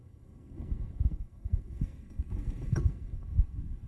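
Handling and movement noise: low, irregular thumps and rustle as metal regulator parts are lifted out and carried off by hand, with a light click about three seconds in.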